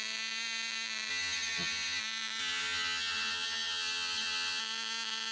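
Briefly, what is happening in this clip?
Cox .049 model-airplane glow engine running steadily at high revs, a loud high-pitched buzz that wavers only slightly in pitch.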